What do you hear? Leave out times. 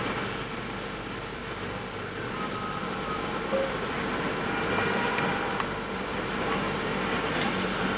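City street traffic: a steady hum of passing vehicles.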